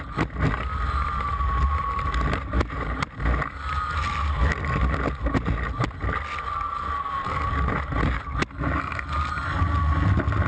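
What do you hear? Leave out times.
Water ski cutting across a lake, heard from a camera on the ski's tip: heavy wind rumble on the microphone and spray splashing and hissing, with sharp water hits. Over this the towboat's engine whines.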